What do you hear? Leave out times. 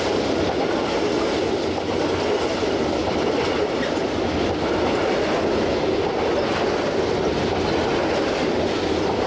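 Freight train's covered wagons rolling past close by: a steady, loud rolling noise with the clickety-clack of the wheels over the rail joints.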